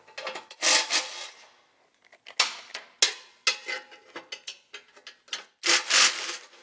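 Cordless power driver run in several short bursts, backing bolts out of a plate on a Koenders windmill compressor.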